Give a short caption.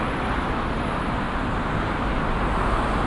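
Steady road traffic on a multi-lane city street.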